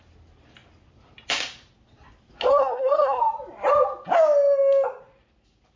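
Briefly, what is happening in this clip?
Beagle puppies barking in about six short bouts during play, some barks drawn out into a falling bay, with light scuffling and scratching between bouts.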